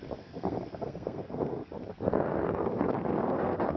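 Wind buffeting the microphone in irregular gusts, becoming loud and steady from about two seconds in.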